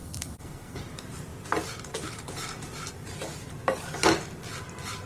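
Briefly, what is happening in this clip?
A wooden spatula stirring pumpkin and watermelon seeds as they roast in ghee in a nonstick pan: the seeds rattle and scrape over a light sizzle.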